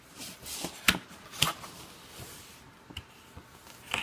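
Cardboard retail box being handled and turned over on a desk: rustling and sliding, with a few sharp taps and knocks, the loudest two a little over a second in, about half a second apart.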